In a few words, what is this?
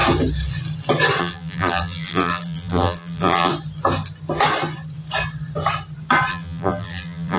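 spatula stirring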